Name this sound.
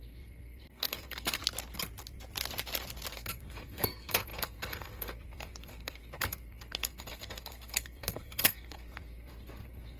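plastic packaging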